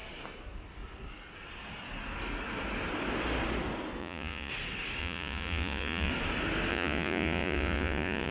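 Engine and rushing noise of a passing vehicle in the distance. It swells about one and a half seconds in, eases a little, then swells again.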